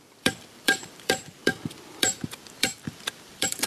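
Machete blade chopping into a very hard, interlocked-grain jacarandá log: a quick run of sharp strikes, about two to three a second, the louder ones with a brief metallic ring from the blade.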